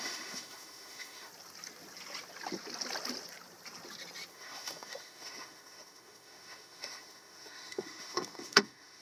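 Water slapping and sloshing against the side of a small drifting fishing boat, with wind on the microphone. A few sharp knocks come near the end, the loudest about eight and a half seconds in.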